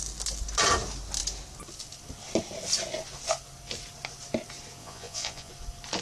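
Food prep sounds: a knife cutting tomatoes and lettuce on a plastic cutting board, scattered knocks and clicks with a quick run of heavier chopping knocks near the end. A louder knock about half a second in.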